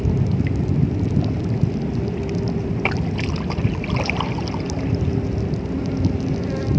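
Wind rumbling on the phone's microphone over shallow seawater at a rocky shore, steady and low, with a few faint clicks in the middle and a stronger gust near the end.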